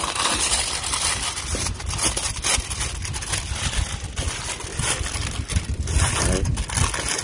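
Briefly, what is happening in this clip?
Aluminium foil crinkling and rustling in irregular bursts as it is folded, creased and pressed shut into a parcel by hand.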